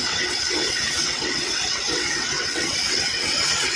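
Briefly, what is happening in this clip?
Horizontal band sawmill cutting lengthwise through a log, running steadily and loudly.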